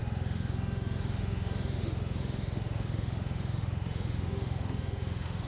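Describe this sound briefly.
A small engine running steadily at a constant low rumble, with no revving.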